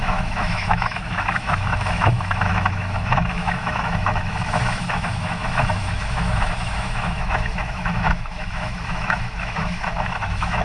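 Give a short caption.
Strong wind buffeting the microphone over the rush and splash of a Laser dinghy's hull planing through choppy water, with spray hissing off the bow in winds of about 40 knots. A continuous loud mix of low wind rumble and crackling splashes.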